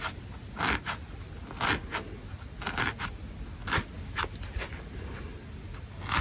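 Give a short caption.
Barbed felting needle stabbing repeatedly into a ball of wool.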